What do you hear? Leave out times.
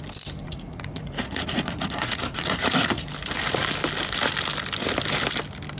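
Crinkly plastic packaging and bubble wrap being handled and torn open, in irregular crackling bouts with a few sharp clicks.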